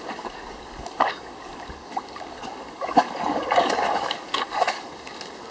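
Splashing and dripping water as a dog paddles and wades out of a lake onto the bank, in scattered short splashes that are busiest between about two and a half and four and a half seconds in.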